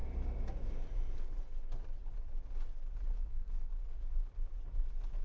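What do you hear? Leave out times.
Bailey Autograph 75-4 motorhome driving slowly, heard from inside the cab: a steady low engine and road rumble whose pitch rises a couple of times as the engine picks up.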